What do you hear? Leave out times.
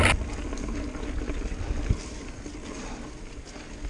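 Mountain bike riding down a rocky forest trail, heard from a camera on the bike.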